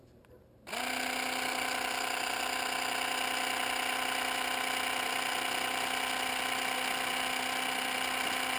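Great Planes hinge slotting tool's small electric motor switching on about half a second in and running at a steady high hum while the tool is held against a balsa edge to cut a hinge slot. Near the end it stops, its pitch dropping as it winds down.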